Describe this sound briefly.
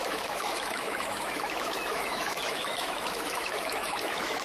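Small waterfall cascading over rock ledges into a pool: steady rushing and splashing of running water.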